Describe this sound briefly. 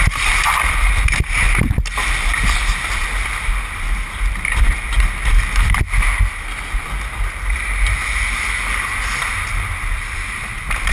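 Ice hockey heard from a GoPro on a player.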